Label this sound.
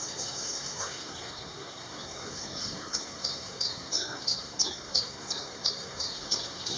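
bird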